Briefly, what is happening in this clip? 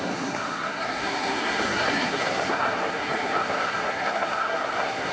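Heavy earthmoving machinery's diesel engine running steadily.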